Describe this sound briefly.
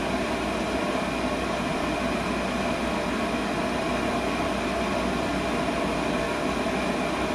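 Steady hiss of a Lopet propane bench torch burning with a focused flame.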